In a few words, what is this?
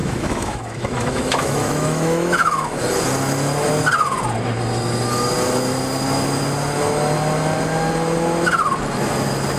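car engine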